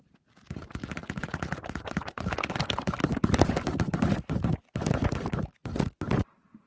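Paper pages of a colouring book crackling and rustling as they are handled and turned: a dense run of sharp clicks and crackle that starts about half a second in, breaks off twice near the end and then stops suddenly.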